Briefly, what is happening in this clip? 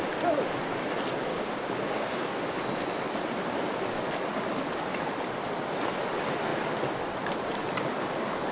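Steady rushing of running water in a stream, starting abruptly and holding even throughout.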